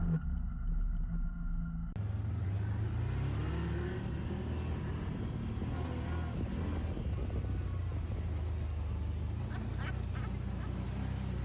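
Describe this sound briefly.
Off-road buggy engine running while driving a dirt track, revving up and easing back several times.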